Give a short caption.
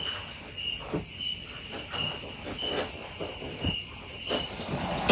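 Night insects, crickets among them.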